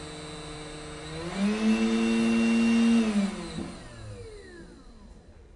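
Ingco 20V cordless heat gun's fan motor whirring at full speed. Its pitch and loudness rise, hold, then wind down and stop about three and a half seconds in as the battery goes flat.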